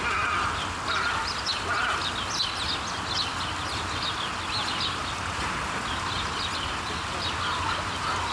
Grugapark, Virchowstr. 167 a, Essen, Deutschland - essen, gruga park, bird free fly areal
Im Gruga Park in der Vogelfreiflug Anlage. Die Klänge der Vogelstimmen und das Plätschern einer kleinen Fontäne im Vogelteich. Ein Flugzeug überquert die Anlage.
Inside the Gruga Park in an areal where birds are caged but are enabled to fly around. The sound of the bird voices and the water sounds of a small fountain inside the small bird lake. A plane is crossing the sky.
Projekt - Stadtklang//: Hörorte - topographic field recordings and social ambiences